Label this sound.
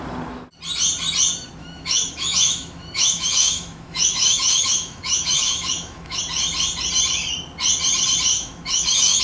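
bird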